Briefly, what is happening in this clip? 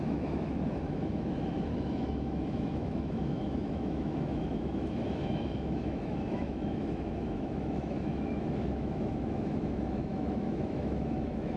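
Stockholm Metro C15 train running steadily through a tunnel, heard from inside the carriage: a continuous rumble of wheels on rails with a faint steady whine above it.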